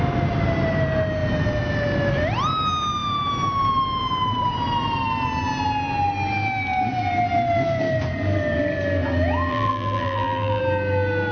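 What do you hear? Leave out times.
Steady street traffic of motorbikes and cars.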